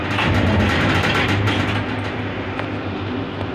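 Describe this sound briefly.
Steel melt shop furnace area: a steady low hum under frequent, irregular sharp cracks and bangs.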